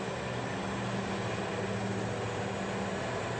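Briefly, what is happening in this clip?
Liebherr R 996 hydraulic mining excavator running steadily as it digs and loads a haul truck.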